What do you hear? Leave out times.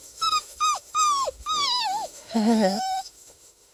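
Beagle puppies yipping in play during a tug-of-war over a toy: a quick run of about eight short, high-pitched yips, each falling in pitch.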